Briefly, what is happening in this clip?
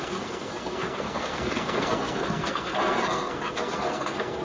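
Cabin noise of a 4x4 driving slowly down a rough, overgrown green lane: engine running.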